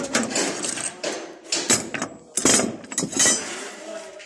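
Close handling noise: clattering knocks, scrapes and rustles right at the microphone, with sharp knocks about two, two and a half and three and a half seconds in, fading near the end.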